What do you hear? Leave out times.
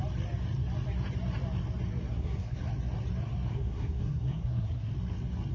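Ford F-150 pickup's bolt-on 5.0 V8 running steadily at the drag-strip starting line.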